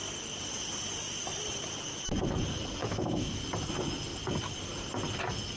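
Steady, high-pitched chorus of tropical forest insects, several unbroken tones layered on one another. From about two and a half seconds in, a few short, louder sounds break in over it.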